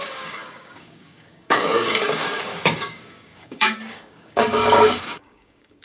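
Glowing charcoal embers being raked across the floor of a wood-fired bread oven with a long-handled metal scraper: the coals clink and scrape in three separate pushes after a first stroke fades out, and it goes quiet near the end.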